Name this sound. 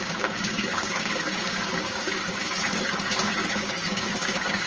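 water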